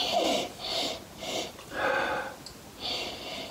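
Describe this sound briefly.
A man sniffing a tub of shaving soap up close.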